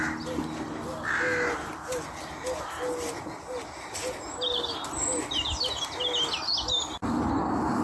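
Crows cawing twice, with small birds chirping about four and a half seconds in and a run of short, evenly repeated notes underneath. Near the end the sound changes abruptly to a louder steady low noise.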